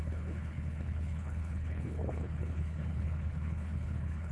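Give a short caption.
A narrowboat's diesel engine running steadily at cruising speed, a low even drone.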